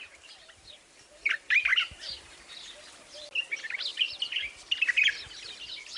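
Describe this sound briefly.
White-eared bulbul (Pycnonotus leucotis) singing.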